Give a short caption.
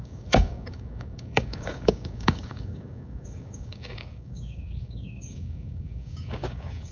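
Steel tomahawk blade forged from a wrench chopping into a wooden stump: about a dozen sharp, separate strikes at irregular intervals, some in quick runs of two or three.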